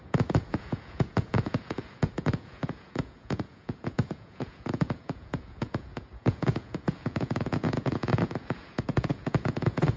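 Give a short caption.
Aerial firework shells bursting in a rapid barrage.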